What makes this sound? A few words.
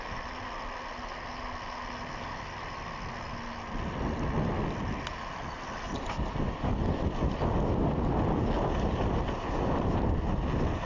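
wind noise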